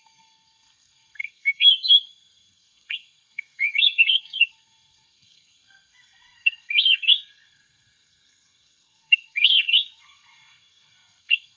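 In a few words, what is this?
bulbul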